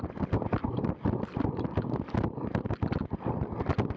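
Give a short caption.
Cyclocross bike ridden over bumpy grass: the bike and the action camera's mount rattle and knock continuously, with a rush of wind on the microphone.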